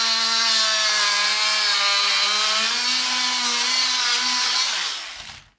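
Handheld power tool scraping old carpet adhesive residue off the floor: a steady motor hum whose pitch sags a little under load in the middle, then winds down and stops shortly before the end.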